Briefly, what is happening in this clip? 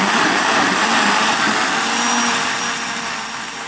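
Countertop electric blender running at speed, beating whole eggs with vanilla until they froth and turn pale.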